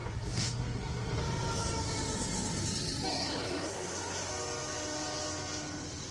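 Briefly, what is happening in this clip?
GE AC4400CW diesel locomotive's air horn sounding a long chord as the locomotive passes.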